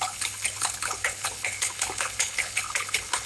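A fork beating eggs in a ceramic bowl, clinking sharply against the bowl about five times a second, over the faint sizzle of onions frying in butter.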